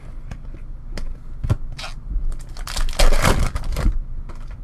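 A foil trading-card pack wrapper torn open, a loud crinkling rip a little over two and a half seconds in that lasts about a second. Light clicks of cards being handled come before it.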